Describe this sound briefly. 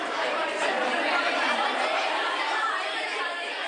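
A roomful of students, mostly young women, chattering at once in a classroom: many overlapping voices with no single speaker standing out, at a steady level throughout.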